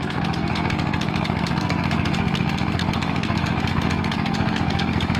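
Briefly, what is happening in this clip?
Single-cylinder diesel engine of a belt-driven tube-well pump, just started.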